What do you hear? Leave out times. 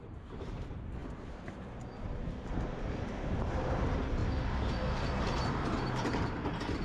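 Wind buffeting the microphone, with road traffic going by on the street.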